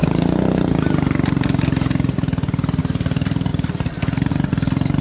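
A low, steady engine drone with a fast even pulse, and a high insect buzz that comes and goes over it.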